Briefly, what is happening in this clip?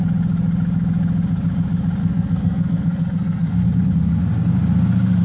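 Mercedes-AMG GT S's 4.0-litre twin-turbo V8 idling in Park, heard from inside the cabin.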